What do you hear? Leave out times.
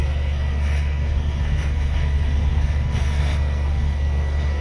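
Fire truck's diesel engine running steadily under pump load, a low, even drone.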